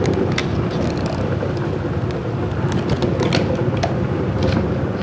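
Light irregular clicks and taps, about one or two a second and unevenly spaced, over a steady low hum.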